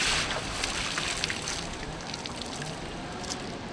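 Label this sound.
water splashing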